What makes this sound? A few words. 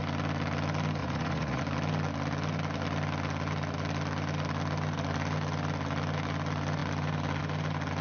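car engine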